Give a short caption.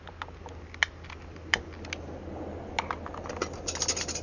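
Light metallic clicks, clinks and scrapes as a thin metal stove windscreen is adjusted and a metal mug is set down into it on a backpacking gas stove, about a dozen small knocks scattered irregularly, some in quick clusters.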